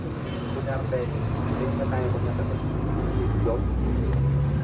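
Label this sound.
speech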